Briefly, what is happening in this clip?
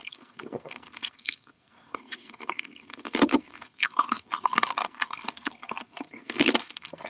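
Close-miked eating of pork belly kimchi stew: wet chewing and slurping of spoonfuls of broth, with the spoon scooping in the bowl.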